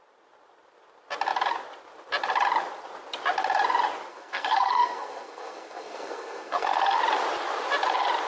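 Sandhill cranes calling as they fly overhead: a series of rolling, rattling calls about one a second, starting a second or so in, with a short lull past the middle before the calls resume.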